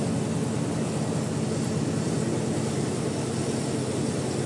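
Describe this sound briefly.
Richpeace multi-head embroidery machine running, its needles stitching quilted saddle pads with a fast, even mechanical rhythm.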